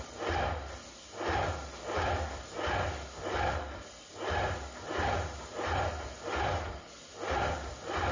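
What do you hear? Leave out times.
Paint spray gun hissing as it sprays paint onto a door.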